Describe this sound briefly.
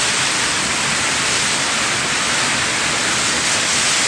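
Rough sea surf breaking and washing over a concrete breakwater.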